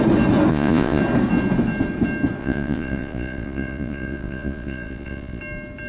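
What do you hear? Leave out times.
Diesel freight locomotive passing close by at speed.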